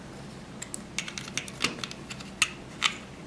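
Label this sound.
Lego bricks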